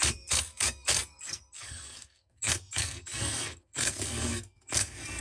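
Milwaukee M12 Fuel brushless cordless impact tool hammering loose the crankcase cover bolts of a lawn mower engine. It goes in a quick series of short bursts, then three longer runs with a whine in them.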